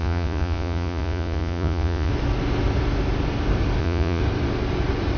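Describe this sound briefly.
Steady low hum of a C751B train car standing at a station with its doors open.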